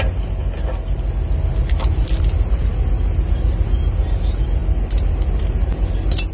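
Light metallic clinks and taps of small metal parts being handled, about half a dozen scattered over several seconds, over a steady low rumble. The sound cuts off abruptly near the end.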